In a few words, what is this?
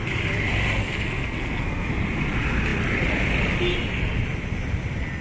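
traffic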